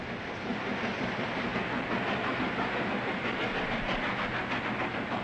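Passenger train running along the rails: a steady rushing clatter of the cars on the track.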